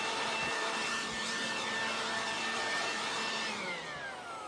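Homelite corded electric leaf blower running at full speed with a steady high whine and a rush of air. Near the end the whine falls in pitch and fades as the motor winds down, its power cut when the extension cord pulls out.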